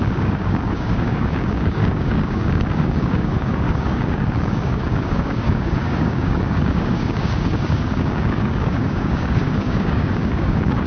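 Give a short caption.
Wind rushing over a microphone held out of a moving passenger train, over the steady rumble of the coach running along the track at speed.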